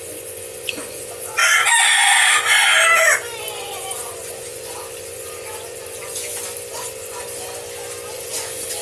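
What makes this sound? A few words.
rooster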